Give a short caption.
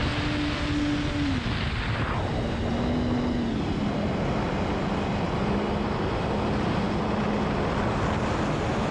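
X-UAV Clouds fixed-wing FPV drone in flight: loud wind rush on the onboard GoPro's microphone over a steady motor-and-propeller hum whose pitch steps down a few times as the throttle is eased back.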